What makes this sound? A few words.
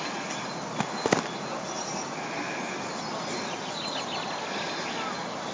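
outdoor ambience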